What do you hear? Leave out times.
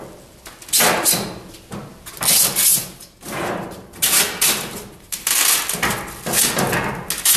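Styrofoam form blocks being handled and pushed into place around a mailbox on a workbench: foam rubbing on foam and many short, light knocks, irregular throughout.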